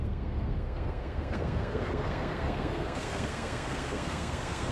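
River water rushing and splashing around the wheels of a four-wheel-drive ute as it fords a shallow river, with wind buffeting the microphone. The hiss grows brighter about three seconds in.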